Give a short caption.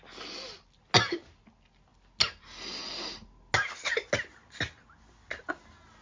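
A woman sneezing in rapid succession: a string of short, sharp sneezes with breathy in-breaths between some of them.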